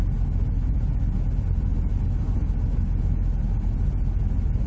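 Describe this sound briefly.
AE86's five-valve 4A-G engine and road noise heard from inside the cabin while driving, a steady low drone.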